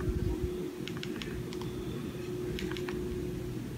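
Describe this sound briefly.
Buttons on a handheld TV remote control clicking in irregular quick runs, over a steady low hum.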